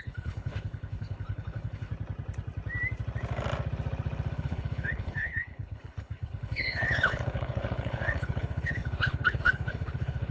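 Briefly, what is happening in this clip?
Small motorbike engine idling steadily.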